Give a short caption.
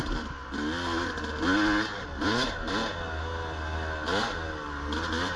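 Dirt bike engine revving up and down constantly as it is ridden.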